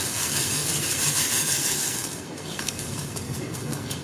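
Round acrylic diamond-painting drills pattering in a plastic tray: a soft, high hiss for about two seconds, then a few light clicks.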